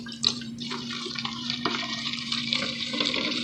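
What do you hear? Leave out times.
Liquid poured in a thin stream into a plastic spray bottle, trickling and splashing inside it, with a couple of light knocks against the bottle.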